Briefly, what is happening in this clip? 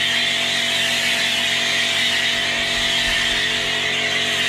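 Electric pressure washer running, its motor giving a steady hum under the loud hiss of a snow foam lance spraying foam.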